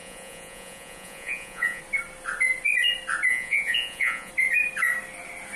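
Yellow-vented bulbul (trucukan) singing a quick phrase of short chirping notes, starting about a second in and running for about four seconds.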